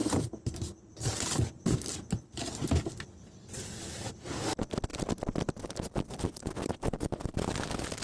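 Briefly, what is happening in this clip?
Cardboard packaging being handled: carton flaps scraping and rustling, with boxes knocking as they are set down.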